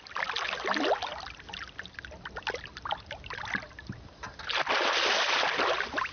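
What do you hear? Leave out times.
Hooked pike thrashing and splashing at the water's surface as it is played on a spinning rod, in irregular bouts.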